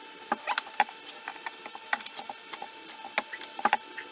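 Irregular light clicks and ticks of small metal sling-swivel-stud hardware being handled and fitted by hand on a wooden bench, over a faint steady hum.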